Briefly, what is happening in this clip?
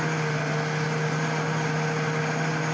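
Electric blender motor running continuously while mixing a shake, a steady hum that shifts in pitch a few times.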